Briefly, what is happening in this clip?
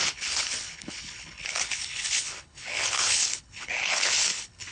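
Dry floral foam being squeezed and crushed by hand: crisp crunching and crumbling in quick irregular clusters, with short pauses between squeezes.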